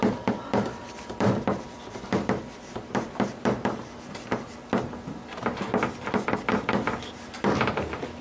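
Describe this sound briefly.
Chalk writing on a blackboard.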